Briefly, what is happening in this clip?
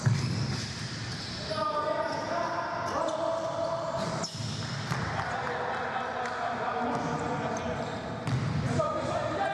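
Basketball game in a large gym: the ball bouncing on the hardwood floor during play, with players' shouted calls, echoing in the hall.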